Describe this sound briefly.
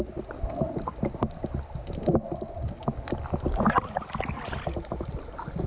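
Underwater sound picked up by a camera in a waterproof housing while snorkelling: a muffled low rushing and sloshing of water, dense with bubbly clicks and pops as swimmers kick and move.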